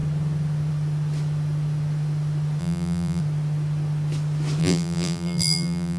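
A steady low hum, with a few light taps and then one short, ringing clink a little past halfway: a paintbrush knocking against a water pot.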